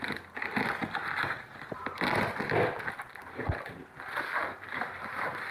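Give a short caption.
Packaging being torn open and handled: irregular crinkling and rustling of plastic and tape, with sharp crackles.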